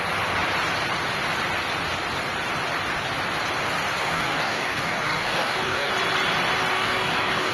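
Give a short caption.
Heavy rain pouring onto a road, a steady dense hiss.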